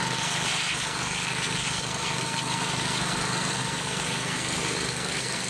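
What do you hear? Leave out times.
Engine of a Gravely Commercial 12 walk-behind tractor running steadily under load, driving its brush hog cutter through a thick pricker bush without bogging down.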